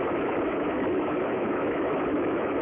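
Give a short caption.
Subway train in motion, heard from inside the car: a loud, steady running noise that does not change.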